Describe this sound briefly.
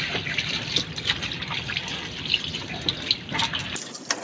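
Water from a garden hose running and splashing over a scooter's front wheel and onto the concrete floor, with hands rubbing the wet wheel and bodywork.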